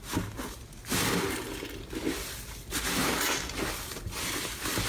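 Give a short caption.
Hands squeezing and tearing a large mound of crumbly 'tofu dregs' slime, making crackly squishing sounds.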